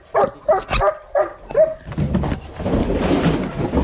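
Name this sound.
dog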